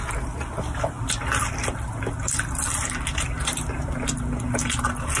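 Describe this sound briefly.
Close-up chewing and biting of a slice of pizza, with many small irregular mouth clicks and smacks, over a faint low rumble.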